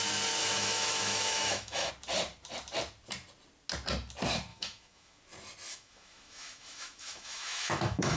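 A cordless drill-driver runs for about two and a half seconds, its pitch sagging slightly as it drives a screw home, followed by a string of short wooden clicks and knocks and a louder knock near the end.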